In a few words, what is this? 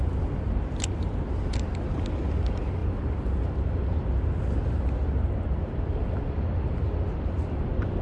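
ambient rumble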